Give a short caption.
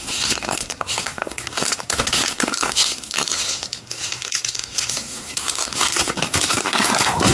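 Plastic film lid of a packaged snack tray crinkling and tearing as it is peeled back and handled: a dense, irregular run of crackles.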